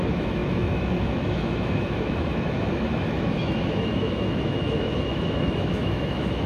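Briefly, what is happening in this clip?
Kawasaki R160B subway train running between stations, heard from on board: a steady rumble of wheels on rail.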